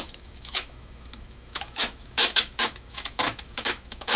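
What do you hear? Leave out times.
Duct tape being pulled off the roll and pressed down along the edge of a foil-covered glass plate: a run of short crackles and clicks, with several longer ripping pulls of tape.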